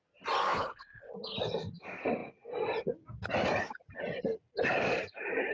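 Short, forceful breaths and grunts of exertion from people doing push-ups, one after another about every half second to a second, heard over a video call that cuts to silence between them.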